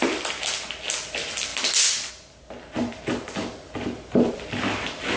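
Slime heavy with gold mica powder squished and kneaded by hand, a run of small sticky clicks and pops, with a brief lull a little under two and a half seconds in; then it is pressed down on the tabletop.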